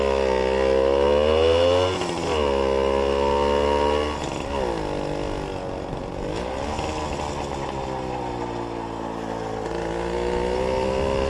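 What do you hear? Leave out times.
Jawa 555 moped's 50 cc two-stroke single-cylinder engine under way. Its pitch climbs as it accelerates and drops sharply at each upshift, easing off and pulling again several times.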